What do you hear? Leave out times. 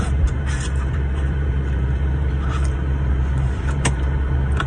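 Steady low hum of a car's cabin, as from the engine idling, with a few short scrapes and taps of a plastic fork against a paper food tray.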